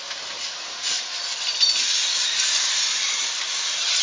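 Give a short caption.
Fendt 936 Vario and Fendt 714 Vario tractors running hard under heavy pulling load, the 714 hitched by chain in front of the 936 to help draw a Panter deep plough through the soil. The engine noise swells and fades as the machines move past.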